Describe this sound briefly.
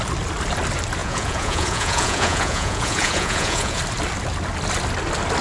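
Seawater washing and sloshing among concrete tetrapod breakwater blocks as a steady wash, with a few brief sharper splashes.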